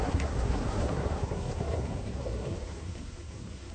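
Thunderstorm ambience: a low, rolling thunder rumble under falling rain, fading out steadily over the second half.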